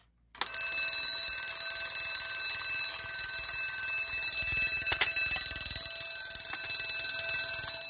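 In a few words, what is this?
fire bell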